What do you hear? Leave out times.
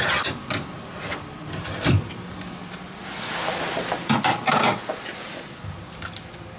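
Metal screw lid of a glass Mason jar being twisted off by gloved hands: a series of short scrapes and clicks of metal on glass.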